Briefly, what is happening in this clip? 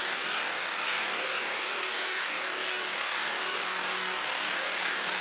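Modified garden tractor engine running hard under load through a straight exhaust stack, pulling a weighted stoneboat sled across the dirt. The note holds loud and steady throughout the pull.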